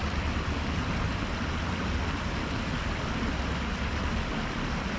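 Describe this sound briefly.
Off-road 4x4 vehicle driving, a low engine drone under a steady rushing noise.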